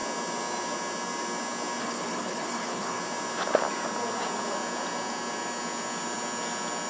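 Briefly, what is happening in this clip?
Steady electrical hum made of several constant tones over faint room noise.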